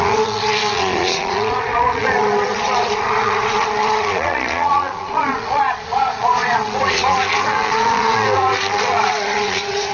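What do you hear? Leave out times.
A V8 jet sprint superboat's engine running hard on the course. Its revs dip briefly and climb again several times.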